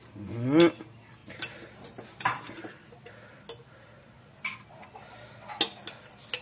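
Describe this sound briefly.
Metal ladle clinking and scraping against a large aluminium pot, several separate knocks, as fried garlic is tipped into the oil.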